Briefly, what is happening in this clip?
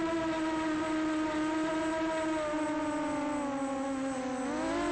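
Walkera Runner 250 quadcopter's brushless motors and propellers whining, heard through its onboard camera. The pitch follows the throttle.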